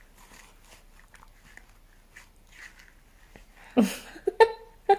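A child working a loose baby tooth with a tissue held in her mouth: faint mouth and tissue rustles, then about four seconds in a sharp breath followed by two short vocal noises of effort.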